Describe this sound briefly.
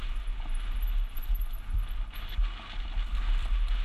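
Mountain bike running fast down a rough, stony downhill trail: a continuous clatter of tyres on loose rocks and the bike rattling, over heavy wind buffeting on the camera microphone.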